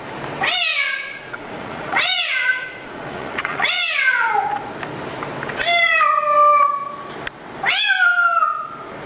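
African grey parrot mimicking a cat's meow: five drawn-out meows, each rising and then falling in pitch, spaced about one and a half to two seconds apart.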